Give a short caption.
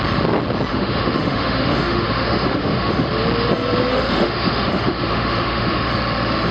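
Portable flange-facing machine running steadily while machining the warped mating face of a steel wind-tower flange.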